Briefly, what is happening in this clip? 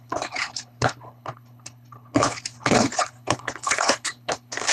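Wrapping and packs of a hockey card hobby box being torn and crinkled open in repeated bursts, with cardboard flaps and cards handled and a couple of sharp taps. A low steady hum runs underneath.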